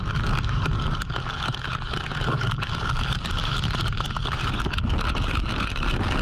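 Squall-force wind buffeting the camera microphone: a loud, steady low rumble under a rushing hiss, scattered with many small sharp hits.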